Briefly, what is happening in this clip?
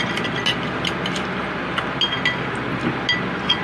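A metal spoon clinking against a plate about a dozen times at an irregular pace while food is scooped up.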